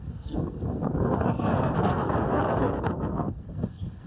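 Wind buffeting a handheld phone's microphone: a loud, steady rumble that cuts off sharply near the end.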